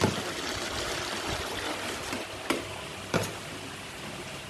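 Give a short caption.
Two-nozzle engine oil filling machine running with a steady hum, with several sharp knocks of plastic 1-litre oil bottles being set down and swapped under the nozzles.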